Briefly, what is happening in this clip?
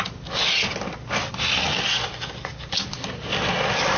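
Small neodymium magnetic balls clicking and snapping together as they are handled, with longer rasping rubs as the rows are rolled and pushed across a paper surface.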